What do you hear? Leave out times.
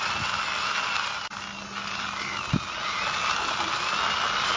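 Plastic toy double-decker bus pushed by hand along a rough painted concrete ledge: its plastic wheels roll with a continuous grinding rattle and a wavering whirring whine.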